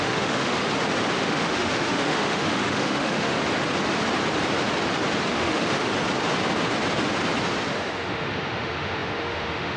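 Dam release water rushing in a loud, steady noise, first a jet blasting from an outlet beneath the dam. About seven seconds in, it changes to a quieter, duller rush of water spilling over the dam crest.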